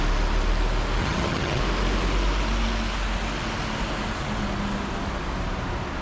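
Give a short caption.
Road traffic on a city street: a steady low rumble of engines and tyre noise.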